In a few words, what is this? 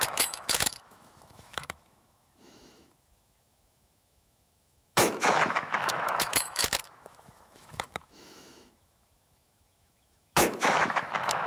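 rifle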